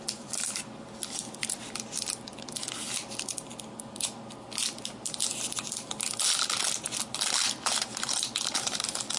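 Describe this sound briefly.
A trading card pack's wrapper crinkling and tearing as it is worked open by hand.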